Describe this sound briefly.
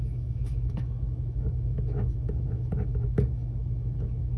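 Pen writing on paper.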